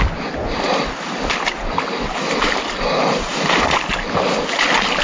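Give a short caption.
Irregular small splashes and swishes in shallow river water, a dozen or so short sharp sounds at uneven intervals over a faint steady rush of moving water.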